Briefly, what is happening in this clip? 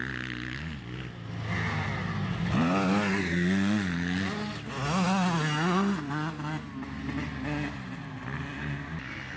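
Motocross dirt bike engines revving hard on a dirt track, the pitch climbing and dropping again and again with throttle and gear changes.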